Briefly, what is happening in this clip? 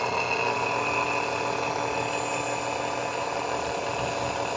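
Vintage Sunbeam Mixmaster stand mixer running, its motor humming steadily as the twin beaters churn cake batter in a glass bowl.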